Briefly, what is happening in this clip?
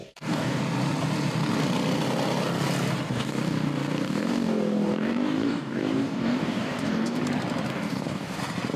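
Dirt bike engines revving, the pitch climbing and falling again several times across a run of abruptly cut clips.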